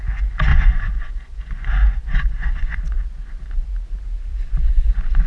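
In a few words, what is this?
snow swishing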